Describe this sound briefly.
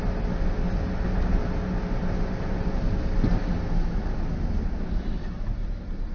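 Steady road and engine noise of a car driving at highway speed, heard from inside the cabin.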